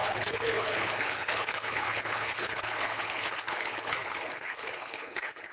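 Congregation applauding, dense clapping that starts at once and tails off near the end, with a low steady tone underneath that stops about three and a half seconds in.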